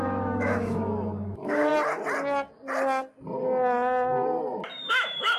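A dog barking and yelping in short, wavering cries. A steady low tone stops about one and a half seconds in, and a long falling whistle comes in near the end.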